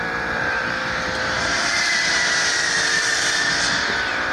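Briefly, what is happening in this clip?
Steady mechanical hum made of several fixed tones, like an idling motor.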